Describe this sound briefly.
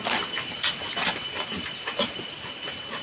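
Eating by hand from a banana leaf: fingers picking at the food and chewing, heard as a scatter of small clicks and smacks.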